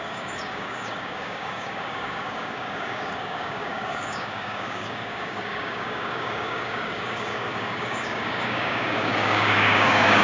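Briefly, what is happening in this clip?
Airbus A330-200's Rolls-Royce Trent 700 turbofans running as the airliner taxis onto the runway.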